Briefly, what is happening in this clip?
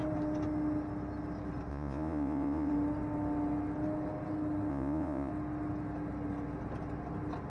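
Case IH tractor with a front loader running steadily, heard from inside the cab: a constant engine hum whose pitch shifts a little as the loader moves round bales.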